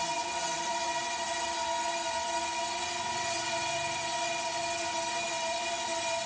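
Horizontal band sawmill cutting through a large log: a steady, high-pitched whine made of several held tones over a constant hiss.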